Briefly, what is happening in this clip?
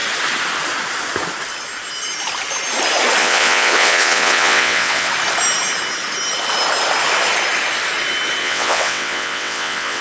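Sea waves washing in and out in slow swells.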